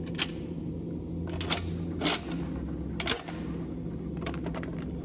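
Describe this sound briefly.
Chrome knob of a coin-operated capsule toy vending machine being turned.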